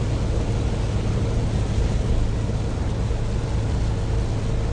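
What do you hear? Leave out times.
Mitsubishi Fuso heavy truck cruising in the rain: a steady diesel engine drone under an even hiss of tyres and rain on a wet road.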